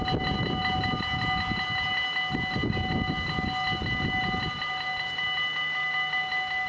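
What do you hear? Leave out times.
Dutch level-crossing warning bells ringing steadily and without a break while the half-barriers come down and stay closed. Irregular swells of low rumble come and go underneath.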